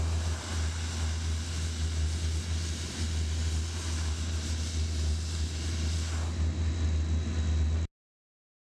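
Steam jetting from an ice dam steamer's cone nozzle onto snowy asphalt shingles: a loud, steady hiss over a low rumble. It cuts off abruptly near the end.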